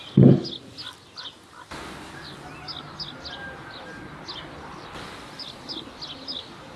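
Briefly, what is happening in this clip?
Birds chirping, with many short, high calls scattered over a faint background hiss.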